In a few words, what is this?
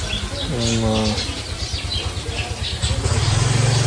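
vehicle engine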